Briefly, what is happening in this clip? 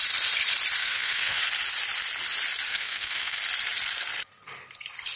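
Tamarind water poured into a pan of shallots and tomato frying in hot oil, sizzling loudly.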